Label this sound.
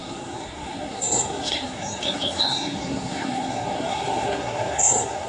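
RC truck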